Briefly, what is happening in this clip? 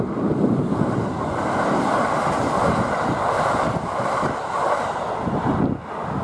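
Kintetsu 80000 series Hinotori limited express passing through a station at speed without stopping.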